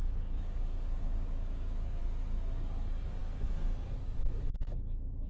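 Electric panoramic glass sunroof of a Mercedes-Benz C-Class closing: a steady motor run with a faint whine, ending in a thump about four and a half seconds in as the glass seals shut, with a low hum underneath throughout.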